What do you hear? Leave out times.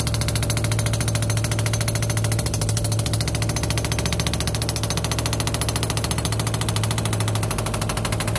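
Jackhammer breaking up hardened concrete inside a cement mixer drum. A steady machine hum with scattered clicks comes first.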